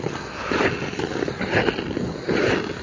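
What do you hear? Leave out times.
Ice skate blades gliding and scraping over natural lake ice, with repeated irregular scraping strokes as the skater pushes off.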